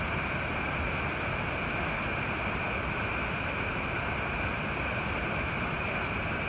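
Upper Falls of the Yellowstone River, a 109-foot waterfall in high flow: a steady, loud rush of whitewater pouring over the brink.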